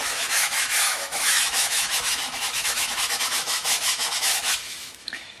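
White soft pastel held on its side and rubbed across paper in quick back-and-forth strokes, dying away about four and a half seconds in.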